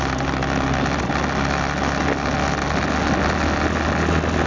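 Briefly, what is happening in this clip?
Kawasaki KLX125's single-cylinder four-stroke engine running steadily as the trail bike climbs.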